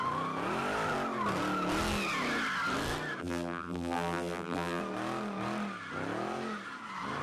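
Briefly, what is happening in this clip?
Dodge Charger doing donuts: the engine revs up and down over and over while the rear tires squeal continuously, with a few brief lifts off the throttle.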